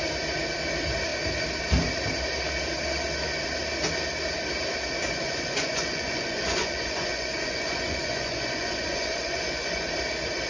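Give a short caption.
Lit burner of a 1940s Preway P4521 two-burner camp stove running steadily under a pot of water, a continuous even flame noise weighted low.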